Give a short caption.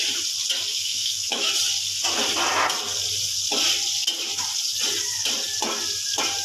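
Sliced shallots and garlic sizzling in hot oil in a wok, with a steady hiss. A metal spatula scrapes and clicks against the pan many times as they are stirred.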